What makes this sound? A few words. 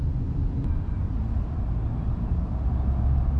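traffic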